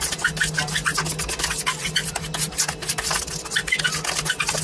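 A spoon stirring and scraping a thick vegetable paste in a stainless steel bowl, with irregular clicks and taps of metal on metal, over a steady low hum. Fish-food pellets are being mixed into ground vegetables.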